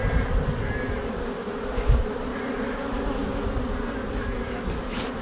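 Honeybees buzzing over an open hive's frames: a steady, even hum of many bees.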